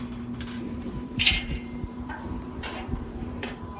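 Steady low hum of a pumpjack's motor running while the oil well is pumped, with a few faint ticks.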